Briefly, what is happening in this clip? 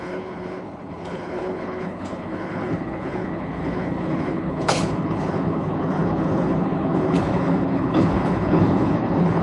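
Diesel railcar running on the Hisatsu Line, heard from inside the car.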